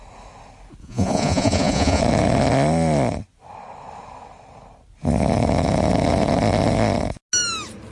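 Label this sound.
cat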